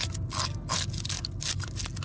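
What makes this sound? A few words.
fish scaling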